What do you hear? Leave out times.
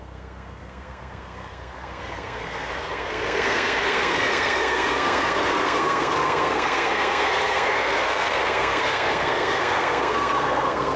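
Electric passenger train passing on the rails.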